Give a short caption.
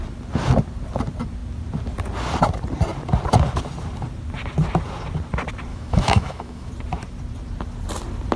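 Irregular rustling and scuffing from a cat playing on carpet, with its fur brushing close against the phone's microphone.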